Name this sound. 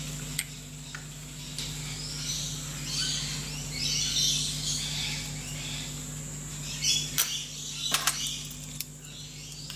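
scriber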